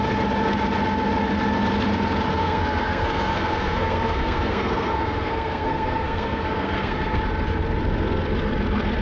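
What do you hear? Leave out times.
BNSF freight train's rear diesel locomotives rumbling as they pull away on the tail of a train of steel coil cars, with wheel and rail noise and a steady high-pitched whine.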